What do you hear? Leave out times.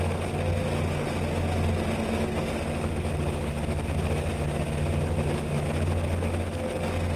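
Steady drone of the Zeta FX-79 flying wing's electric pusher motor and propeller, heard through the onboard camera in flight.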